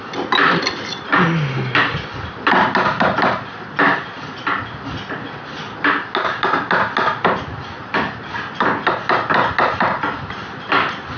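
Carver's mallet tapping a carving chisel into solid akashmoni (acacia) wood. The taps are irregular, often coming in quick runs of several a second with short pauses between.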